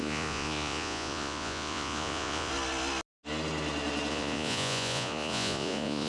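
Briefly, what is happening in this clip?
Enduro motorcycle engine revving up and down over and over as the throttle is worked.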